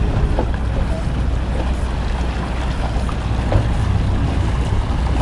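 Motorboat engine running with a steady low rumble, under an even hiss of water and wind noise.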